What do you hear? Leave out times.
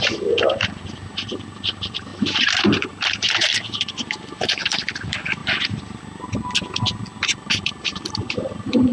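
Small handling noises of tweezers and a motor wire being worked through a foam RC model plane's fuselage.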